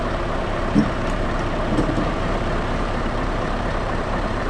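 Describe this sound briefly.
Scania R650's V8 diesel running steadily while it powers the Copma 1150 knuckleboom loader crane as the boom moves.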